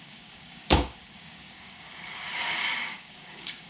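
A single sharp thump about a second in, then a soft hiss that swells and fades.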